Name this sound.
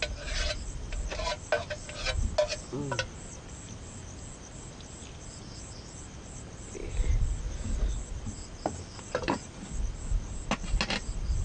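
pot and spoon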